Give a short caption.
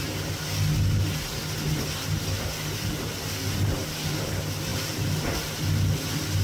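Motorboat engine running steadily under way, with a rush of wind and water over it.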